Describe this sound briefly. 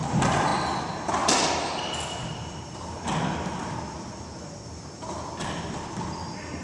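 Racquetball rally.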